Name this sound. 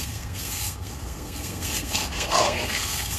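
cat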